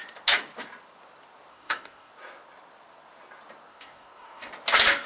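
Steel pins and bolts being fitted through the holes of a climbing-wall support leg and its bracket by hand: a run of sharp metallic clicks and knocks, then two louder, longer scraping sounds near the end.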